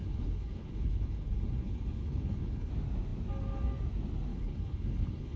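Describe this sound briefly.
Train wheels rumbling and clattering steadily across a steel girder rail bridge as a container freight train passes.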